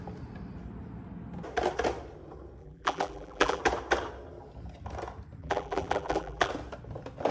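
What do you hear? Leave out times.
Cardboard packaging being handled and pulled apart: rustling and scraping with many small irregular clicks and taps.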